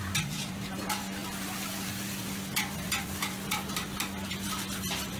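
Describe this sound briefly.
Noodles being stir-fried in a large wok: a metal spatula and ladle scrape and clack against the pan over and over while the food sizzles. A steady low hum runs underneath.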